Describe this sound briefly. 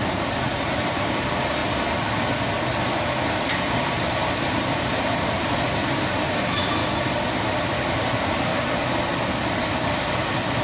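Optical colour sorter running a primary sort on oats, removing hulls and black grains: a steady mechanical hum and hiss of its vibratory feeders, grain flowing down the chutes and air-jet ejectors.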